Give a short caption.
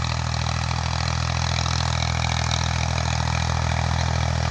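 Massey Ferguson 240 tractor's three-cylinder diesel engine running steadily under load while pulling an 18-disc harrow through the soil, growing louder as the tractor draws nearer.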